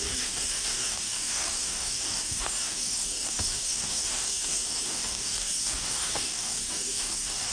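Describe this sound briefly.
Pressure cooker venting steam in a steady hiss, with faint scattered clicks and rustles of mittened hands working a citrus peeler into an orange's peel.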